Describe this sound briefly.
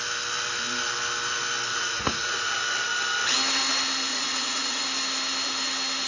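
Cordless drill/driver running at low speed, slowly driving a long Phillips-head screw through a steel end plate.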